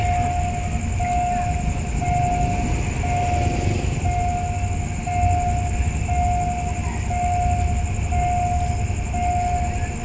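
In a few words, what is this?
crossing signal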